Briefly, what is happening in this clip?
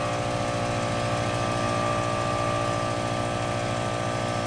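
ARB CKMTA12 12-volt twin-motor air compressor running steadily, pumping up a 285/75R16 tire from about 10 psi.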